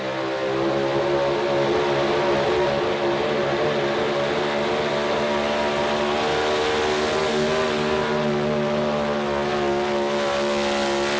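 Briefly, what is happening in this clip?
Engine of a Pro Stock 4x4 Ford pickup pulling truck at full throttle under the load of the pulling sled.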